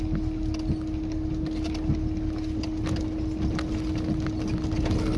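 Tofaş Kartal car driving slowly over a rough, stony dirt track, heard from inside the cabin: a steady engine hum over low road rumble, with many irregular knocks and rattles from the body and the stones under the tyres.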